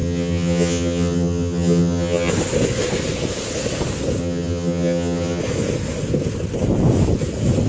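Wind buffeting the camera's microphone during a fast snowboard descent, a steady low rumble, with the hiss of the board sliding over snow underneath; it grows a little louder near the end.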